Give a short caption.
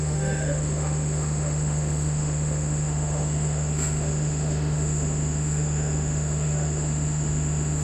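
Crickets trilling steadily on one continuous high note, over a low steady hum, with faint distant voices now and then.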